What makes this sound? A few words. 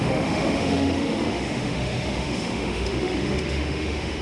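traffic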